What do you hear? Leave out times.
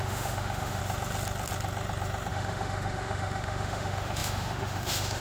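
Tractor diesel engines running steadily with a low, even hum and a fast regular pulse.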